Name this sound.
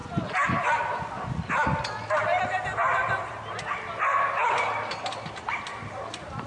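dog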